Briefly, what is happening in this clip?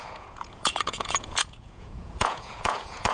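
Compact semi-automatic carry pistol firing a string of single shots: about six loud cracks at uneven spacing.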